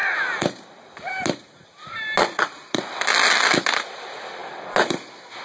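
Consumer firework cakes firing: about seven sharp bangs of shells bursting at uneven intervals, with hissing rushes of shots launching and crackling in between.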